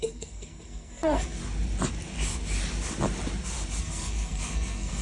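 A newborn baby's soft breathing and a few small grunts, over a low rumble of handling noise.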